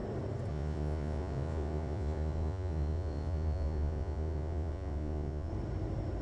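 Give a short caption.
Steady noise of a Bombardier Challenger 350 business jet in flight, with airflow and engine noise heard from inside the aircraft during its approach. The noise is mostly low rumble, with faint steady high tones over it.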